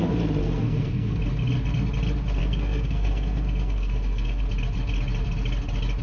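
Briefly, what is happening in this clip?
Built 1970 LT-1 350 small-block Chevy V8 with dual quads and a 280 cam, idling through 2½-inch exhaust and Flowmaster mufflers while warming up after a cold start.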